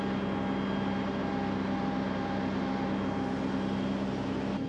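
Cat C15 diesel engine of a Peterbilt 379 running steadily, with a slight change in its note near the end.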